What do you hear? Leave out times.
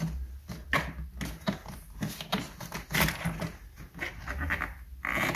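Sharp plastic clicks and knocks with scraping and rustling as a hand works at the Mercedes engine-bay plastic cover and grille over the battery compartment, pulling at its clips.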